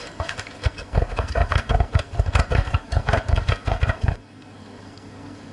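A wedge of hard cheese rubbed quickly over a metal grater, in rapid rasping strokes of about four or five a second, stopping suddenly about four and a half seconds in.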